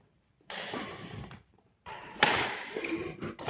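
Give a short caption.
Badminton doubles rally: rackets striking the shuttlecock in a string of sharp hits, with players' footwork on the hard court.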